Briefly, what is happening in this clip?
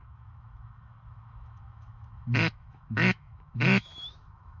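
Mallard duck call blown close by: a run of about eight loud quacks.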